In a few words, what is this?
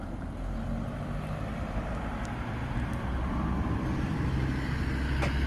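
vehicle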